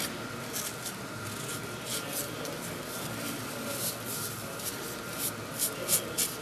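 Disappearing fabric marker scratching along the edge of a paper pattern as it traces the outline onto cotton fabric, in a string of short, faint strokes.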